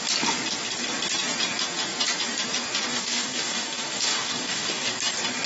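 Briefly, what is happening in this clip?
K'Nex plastic clockwork ticking.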